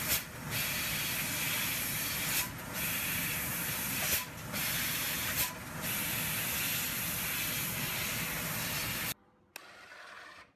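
Handheld angle grinder grinding a steel part, a steady hissing rush broken by a few brief dips as the disc eases off the work. It cuts off abruptly near the end, leaving a fainter sound for about a second.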